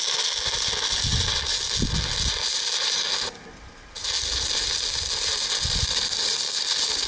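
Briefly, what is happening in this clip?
SUZUKID IMAX80 arc welder running a stick-electrode bead: the arc sizzles and crackles steadily.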